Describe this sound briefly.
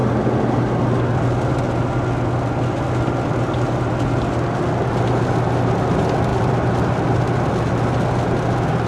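Steady road and engine noise heard from inside a vehicle cabin at highway speed.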